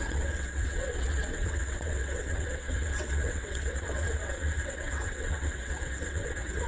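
Soft eating sounds, luchi being torn, dipped in ghugni and chewed, over a steady low rumble with a faint high-pitched whine, with a slightly louder mouth sound near the end.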